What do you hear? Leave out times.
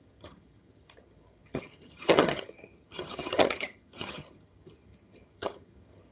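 A small cardboard box gripped in long metal tongs and tipped over a paper-covered bin.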